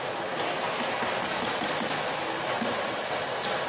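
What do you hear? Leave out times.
Metal clinks of a wire noodle basket and ladle knocking against a large steel stockpot.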